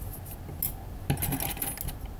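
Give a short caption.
A small hard object knocked onto a wooden tabletop.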